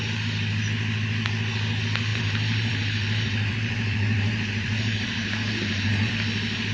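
Diesel engine of a small tracked earthmoving machine running steadily at work, a low even hum.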